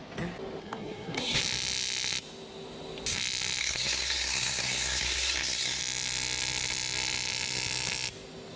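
TIG welding arc on a stainless-steel bracket, from a Boxer ALUTIG 200 AC/DC welder: a short burst of steady hissing buzz about one and a half seconds in, then a longer steady run of about five seconds that cuts off sharply near the end. A few light knocks of metal parts being handled come at the start.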